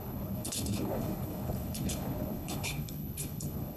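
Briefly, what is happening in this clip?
Scattered sharp clicks and small rattles from handling a cordless chainsaw and its loose parts by hand.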